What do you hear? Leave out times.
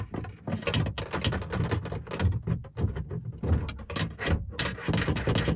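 A steel slim jim lockout tool scraping and clunking inside the door of a 2010 Chevy Silverado as it is worked down past the window glass to catch the lock rod. It comes as long runs of rapid knocks and rattles, broken by a few short pauses.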